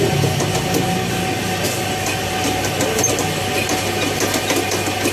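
Workshop press pressing a steel sleeve into a motorcycle cylinder block: a steady low machine hum with a thin steady tone above it and scattered metallic clicks and ticks.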